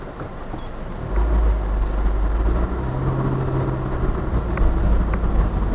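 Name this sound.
car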